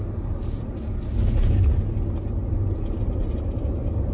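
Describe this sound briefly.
Steady low rumble of a car's engine and tyres on the road, heard from inside the moving car's cabin.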